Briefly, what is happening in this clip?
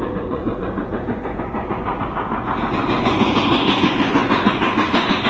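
The steam whistle of Durango & Silverton's K-28 2-8-2 locomotive 473 sounds a chord of several notes.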